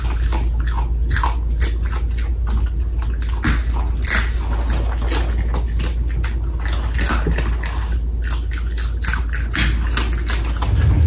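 A small dog chewing a treat, with faint, irregular crunching clicks. About nine and a half seconds in there is one sharp snap, a dog nail clipper cutting through a nail.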